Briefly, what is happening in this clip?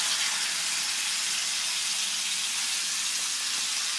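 Masala-marinated fish shallow-frying in hot oil in an iron pan.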